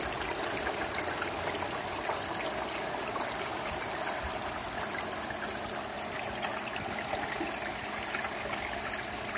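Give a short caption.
Steady rain falling on a wet asphalt-shingle roof and its gutter: a constant rushing hiss with a dense, irregular patter of drops.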